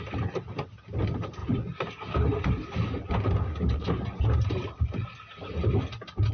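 Wind buffeting the microphone on an open boat at sea: an uneven low rumble that swells and fades every second or so, over a faint steady high tone.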